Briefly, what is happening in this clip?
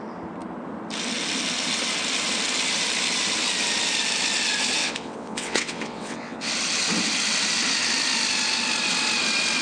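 A small handheld electric power tool whirring steadily.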